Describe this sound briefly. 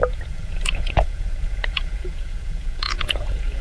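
Muffled underwater sound from a GoPro held below the surface in its waterproof housing.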